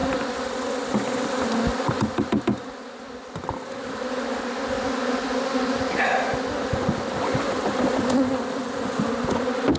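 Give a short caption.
Honey bees buzzing in a dense, agitated cloud close around the microphone: a steady, fairly loud hum disturbed by the hive inspection.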